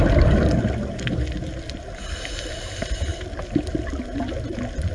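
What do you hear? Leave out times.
Underwater ambience from a camera beneath the sea: a muffled, low water rumble and gurgling that swells and eases.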